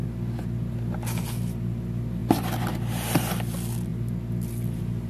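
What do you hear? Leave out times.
Ground coffee poured from its bag into a paper filter in a drip coffee maker's basket: the bag crinkles and the grounds rustle and patter into the filter in short spells.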